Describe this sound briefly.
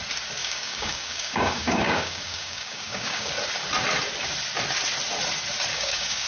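Vegetables and shredded chicken sizzling in a frying pan as they are tossed and stirred with a spatula, with a steady hiss and repeated scraping strokes.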